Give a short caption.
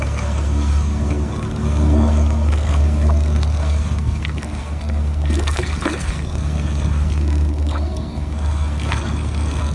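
Hooked catfish splashing at the surface as it is reeled in to the bank.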